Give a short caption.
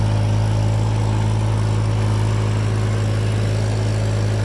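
Ford 3910 tractor engine running steadily at idle, a constant low drone that does not change in pitch.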